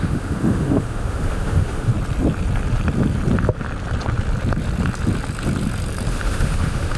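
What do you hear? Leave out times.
Wind buffeting the microphone while a bike is ridden along a rough trail: a steady low rumble with scattered knocks and rattles from the ride.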